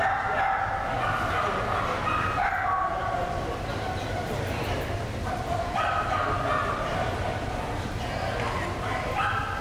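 A dog whining and yipping in high, drawn-out cries that come again and again, at the start, about two and a half seconds in, around five and a half seconds in and near the end.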